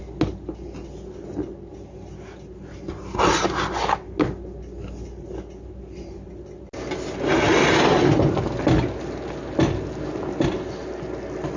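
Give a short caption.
Wooden spoon stirring and beating flour into hot broth and butter in a metal pot, knocking and scraping the pot many times in quick succession as the thick choux dough forms. Before that, a quiet stretch with a few light taps.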